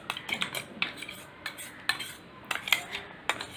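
Metal utensil clinking and scraping irregularly against a stainless steel strainer and cup while freshly ground pulp is pressed through the sieve to strain out its juice.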